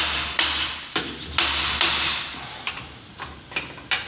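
Motorcycle front fork's outer and inner tubes slide-hammered against each other: a run of sharp metal knocks about two a second, driving the new fork oil seal into its seat. About two seconds in, the knocks give way to lighter, irregular clicks.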